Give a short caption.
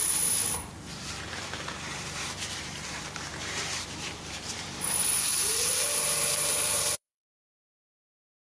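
Wood lathe running steadily with a held whine as the bowl spins under a finishing rag.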